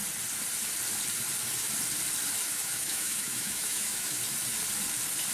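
Facial steamer running with a steady hiss.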